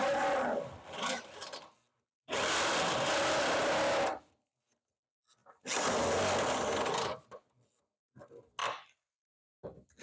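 Electric hand drill boring through the steel floor of a pickup truck bed, run in bursts. It stops about half a second in, runs twice more for about two seconds each, gives a few short blips and starts again near the end.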